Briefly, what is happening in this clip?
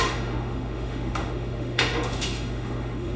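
Metal kitchen tongs clicking and clinking against a plate and the air fryer basket as chicken wings are lifted across.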